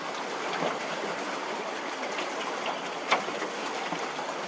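Water churning and splashing steadily around a pedal-driven pontoon paddle boat under way, its paddle wheel turning, with one sharp knock about three seconds in.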